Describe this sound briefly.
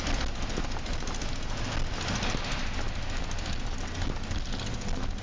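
A bicycle being pushed along paving, with a steady rapid rattling and a low rumble from the bike and its rolling wheels.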